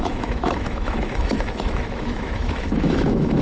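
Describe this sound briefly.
Mountain bike rolling along a stony dirt track: tyres crunching over loose gravel, with scattered sharp clicks and knocks over a low steady rumble.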